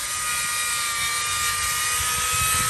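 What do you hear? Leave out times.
Makita electric die grinder running at high speed with a steady whine, its bit carving into the wood of a fig bonsai trunk.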